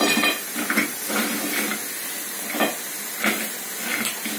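A cat licking its paw and grooming its face: irregular soft wet clicks and short rustles, a few each second, none of them loud.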